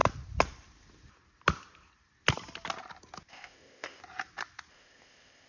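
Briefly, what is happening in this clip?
Kindling being split by batoning a knife through wood.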